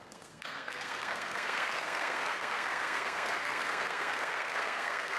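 Audience applauding, breaking out suddenly about half a second in and holding steady.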